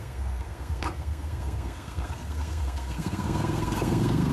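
A vehicle engine growing louder and rising in pitch over the last second and a half, over a low, uneven rumble, with a single click about a second in.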